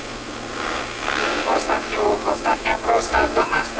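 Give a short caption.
Speedway motorcycles' 500 cc single-cylinder engines racing round the track, their pitch rising and falling as they accelerate and ease off through the bends.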